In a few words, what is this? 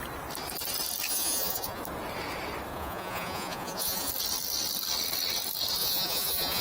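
fly reel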